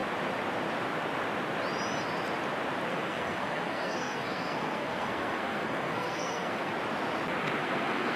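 Steady outdoor hiss with a bird's short arched chirps repeating about every two seconds, five or so in all.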